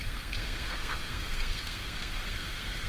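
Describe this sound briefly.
Plastic Pyraminx being handled and turned.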